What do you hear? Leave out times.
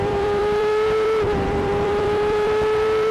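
Formula 1000 race car's engine, a motorcycle-derived 1000 cc unit, pulling hard with its high-pitched note climbing steadily.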